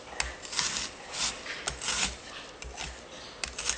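Chef's knife slicing horizontally through a peeled shallot on a wooden cutting board: a run of short cutting strokes, about two or three a second, with faint knocks.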